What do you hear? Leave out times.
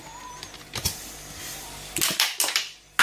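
Mayonnaise being squeezed from a plastic squeeze bottle: a few sharp clicks and splutters from the bottle and nozzle, spread through the moment.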